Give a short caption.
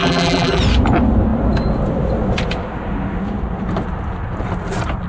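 The plastic door-step cover of a Renault Master van being worked loose by hand.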